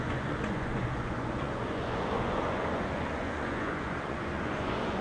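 Steady outdoor background noise: a low rumble under a faint, even hiss.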